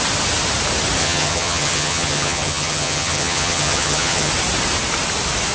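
La Fortuna Waterfall plunging into its pool: a loud, steady rush of falling water and spray.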